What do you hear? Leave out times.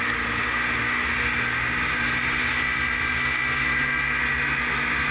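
Snowmobile engine running steadily at cruising speed, with a steady whine above it.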